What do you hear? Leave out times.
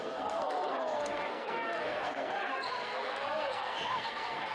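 Basketball game sounds in a gymnasium: a basketball bouncing on the hardwood floor in repeated knocks, short high sneaker squeaks, and a steady babble of spectators' and players' voices echoing in the hall.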